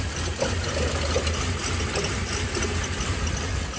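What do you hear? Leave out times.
GM 3800 Series III V6 in a 2005 Buick Lacrosse running poorly. This is the best it would do after a cold night, when it would not start and run properly, a fault later traced to a failing MAP sensor.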